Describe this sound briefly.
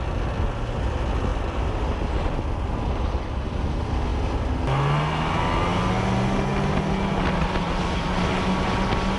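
Snowmobile engine running under way, with wind noise on the microphone.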